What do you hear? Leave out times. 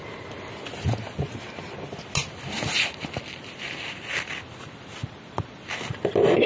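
Victorinox German army pocket knife being handled, its blade and can-opener tool snapping open and shut on the spring with several sharp metallic clicks.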